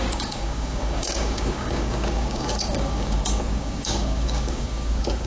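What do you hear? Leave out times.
Scattered small clicks and taps of fingers handling a laptop's internals: the battery and speaker cable connectors being pressed onto the board.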